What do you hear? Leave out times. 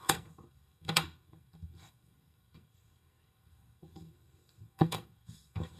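Hands handling play-doh and the tools around it on a desk: irregular taps, knocks and light rubbing as pieces are pressed and set down.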